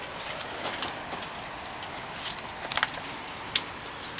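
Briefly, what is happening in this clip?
Outdoor ambience: a steady hiss with scattered, irregular ticks and taps, and a few faint, short bird chirps.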